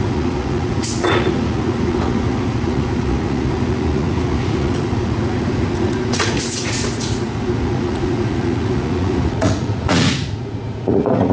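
Hammer striking a punch held on a steel flat bar, several sharp metallic hits near the end, marking the hole centre. Before that, only light handling clicks over a steady shop hum.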